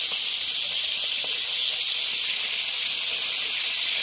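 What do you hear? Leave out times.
Marinated milkfish (bangus) pieces frying in hot oil in a pan: a few light knocks.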